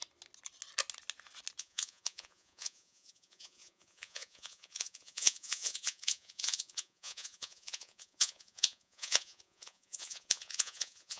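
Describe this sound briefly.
Foil wrapper of a Pokémon trading card booster pack crinkling and being torn open by hand: a long run of sharp crackles and rips.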